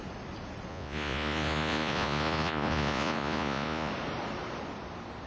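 A car drives away: engine and tyre noise swell about a second in, then fade steadily, with a brief click at the loudest point.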